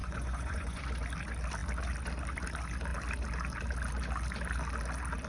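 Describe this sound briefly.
Steady trickle of water pumped by a model Rider-Ericsson hot-air pumping engine, pouring from its copper outlet pipe into a tin can; the engine itself runs almost silently.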